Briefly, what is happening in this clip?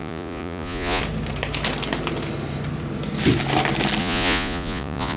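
Plastic trash-bag lining crinkling and crackling as a hand rummages through it, in uneven bursts of rustles and sharp crackles.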